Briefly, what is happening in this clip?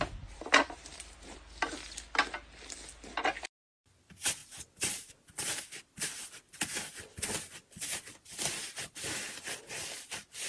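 Hands squishing, kneading and stretching slime, with dense crackling and popping of air pockets and sticky tearing as it pulls apart.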